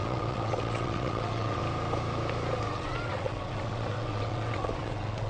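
Steady engine hum of a slow-moving vehicle, with a steady higher whine above it.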